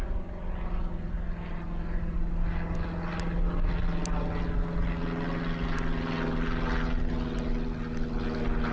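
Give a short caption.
High-wing single-engine light aircraft landing and rolling out along the runway, its propeller engine running at low power with a steady drone.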